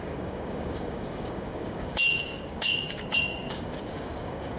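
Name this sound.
pallet stacker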